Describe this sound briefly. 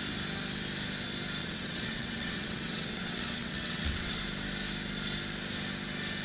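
Steady mechanical drone.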